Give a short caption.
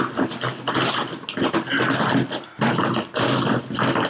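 Copic markers clicking and clattering against each other in a box, with cloth rustling, as a hand rummages among them under a cloth.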